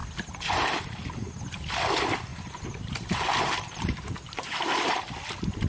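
Muddy ditch water being bailed out by hand with a bucket: four splashes of scooped and thrown water, one about every second and a half.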